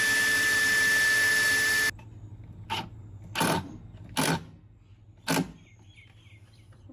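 Makita cordless drill running into the plywood cabinet wall at a steady high whine for about two seconds, then cutting off suddenly. Four sharp knocks follow over the next few seconds.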